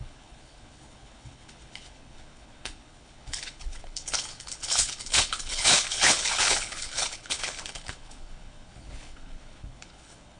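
Foil wrapper of a trading card pack crinkling and tearing as the pack is opened. Light rustling builds into a burst of dense crackling about three and a half seconds in, which fades away about seven and a half seconds in.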